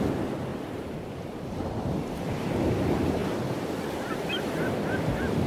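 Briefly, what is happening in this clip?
A rushing, wind-like noise swelling in from silence.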